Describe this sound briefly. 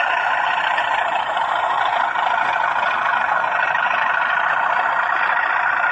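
OO gauge model freight train running past: a steady noisy clatter of the locomotive and wagons on the track.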